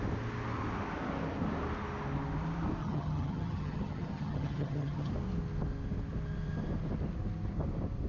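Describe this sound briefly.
Wind buffeting the microphone of a moving bicycle: a constant low rumble broken by frequent thumps.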